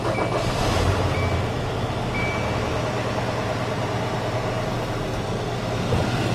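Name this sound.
car engine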